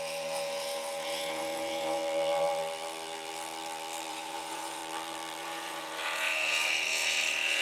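Milwaukee M18 impact driver hammering a 10-inch lag bolt into timber: a steady, rapid rattle of impacts that gets louder and sharper about six seconds in, then stops suddenly.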